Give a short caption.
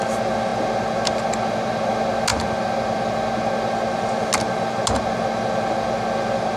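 Steady machine hum, like a cooling fan, with about ten short sharp computer-mouse clicks scattered through it.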